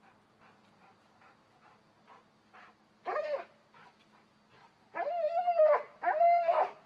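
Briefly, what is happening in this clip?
A young Cane Corso whining in high, drawn-out cries.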